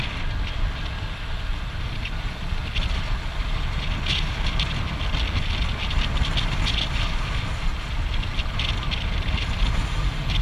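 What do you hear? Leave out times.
Wind buffeting a camera microphone on a fast road-bike descent.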